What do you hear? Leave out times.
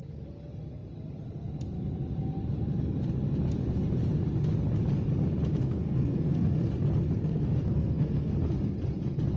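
Boeing 777's GE90 engines spooling up to takeoff thrust, heard from inside the cabin.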